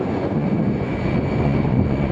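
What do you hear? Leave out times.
A passing train: a steady heavy rumble and rush with thin high-pitched whines over it.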